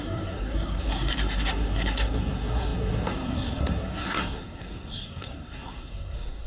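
Scratching and rubbing as a piece of board is pressed against the layout's ramp and worked with a pencil, with scattered light clicks over a steady low hum.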